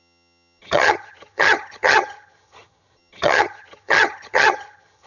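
Dog barking: two bursts of three barks each, the second burst starting about a second after the first ends.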